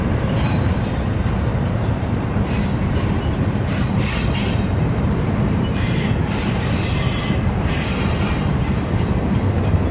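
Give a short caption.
Double-stack intermodal freight train's well cars rolling past, with a steady rumble and rattle of steel wheels on the rails.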